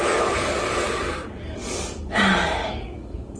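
A woman breathing out audibly in a long exhale, then a second, shorter breath about two and a half seconds in that opens with a brief voiced sigh.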